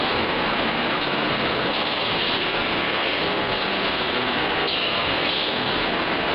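Steady rush of shallow stream water, with a few short high chirps now and then.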